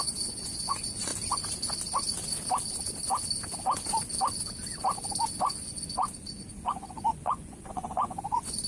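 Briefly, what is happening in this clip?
White-breasted waterhens calling.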